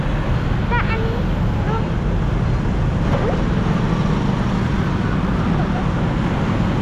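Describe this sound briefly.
Steady low rumble of dense motorbike and car traffic heard from a motorbike riding along in it, scooter engines and road noise blending into one continuous din.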